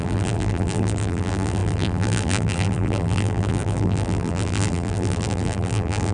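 Steady cabin noise of a Class 222 Meridian diesel multiple unit running at speed: a low hum from the train's underfloor diesel engines and wheels on the rails, with frequent light rattles and clicks over it.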